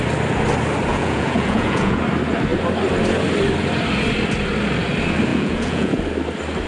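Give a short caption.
Steady road traffic noise: an even rumble of vehicles with a constant low hum.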